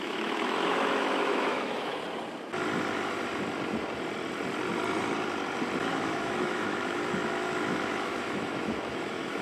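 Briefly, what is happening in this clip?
Volkswagen Passat Alltrack's engine running at low speed as the car creeps over a rough off-road track, its note wavering gently with the throttle.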